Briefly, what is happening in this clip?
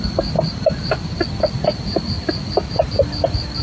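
Red junglefowl clucking.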